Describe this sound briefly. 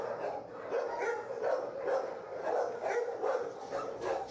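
Many dogs barking at once in shelter kennels: a continuous jumble of overlapping barks with no let-up.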